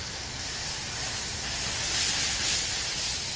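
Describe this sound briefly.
Wind buffeting the phone's microphone outdoors, a steady low rumble under an even hiss.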